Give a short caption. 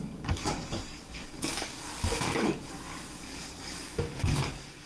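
Things being handled on a kitchen counter during wiping, a box of aluminium foil among them: a few scattered knocks and bumps.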